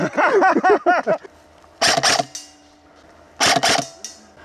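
Two short bursts of fire from a Lancer Tactical M4 Evo airsoft electric gun (AEG), about a second and a half apart, each a quick rattle of shots followed by a brief ringing tone.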